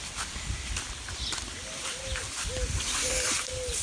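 A dog whining softly, a run of about six short arching cries in the second half, over low irregular thuds.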